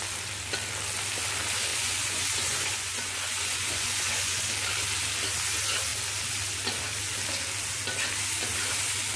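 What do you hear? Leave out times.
Sliced onions and green chillies hitting hot oil in a metal wok.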